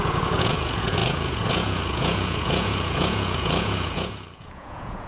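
Honda Rebel 1100's 1,084 cc parallel-twin engine idling, then revved in quick throttle blips about twice a second. The engine sound falls away sharply about four and a half seconds in.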